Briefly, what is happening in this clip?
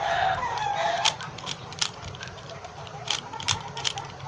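A plastic 3x3 Rubik's cube being turned fast by hand: a quick, irregular run of clicks and clacks as the layers snap round.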